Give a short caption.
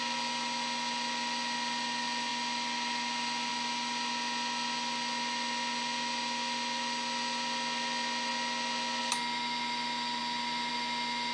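Hitachi DK522C-10 5.25-inch SCSI hard drive (3600 rpm) under a seek benchmark.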